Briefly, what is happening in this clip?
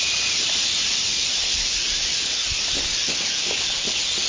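Small 9V electric motors and plastic gears of a Lego Technic 8x8 RC trial truck whirring steadily as it crawls over obstacles, with scattered low thumps.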